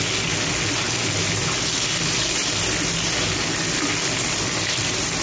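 Flour-coated fish fillets sizzling steadily as they fry in oil in a nonstick pan, with a few faint ticks along the way.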